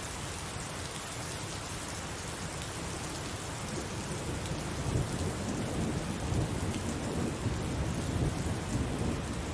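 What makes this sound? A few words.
rain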